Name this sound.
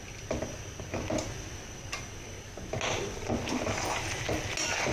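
cooking pan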